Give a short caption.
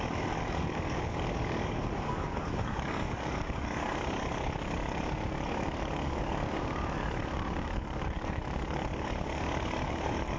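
Racing kart engine running hard at race pace, heard from the kart itself, its pitch rising and falling slowly as the driver works through the corners and straights.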